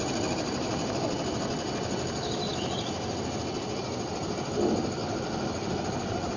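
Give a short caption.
A 3/4-inch scale Maxitrak live-steam traction engine running as it drives away, a steady hiss with no clear beat.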